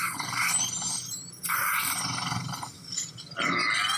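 A young dragon in a fantasy TV drama's soundtrack screeching and hissing in two long, harsh stretches, then a shorter, higher pitched cry near the end.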